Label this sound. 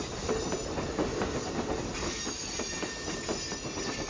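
passenger train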